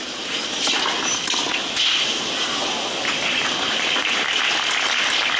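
Two sharp tennis-ball strikes from rackets, about a second in and half a second apart, followed by stadium crowd noise that grows steadily louder.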